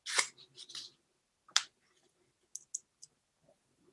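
A few faint, short clicks and rustles close to the microphone, about five in all, the first and the one near the middle the loudest.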